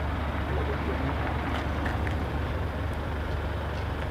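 A vehicle engine idling steadily, a low even hum with no change in speed.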